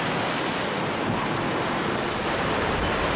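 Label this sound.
water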